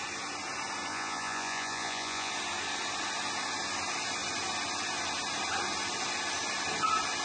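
Handheld hair dryer blowing steadily on a puppy's freshly washed coat, with a brief puppy yip about six and a half seconds in.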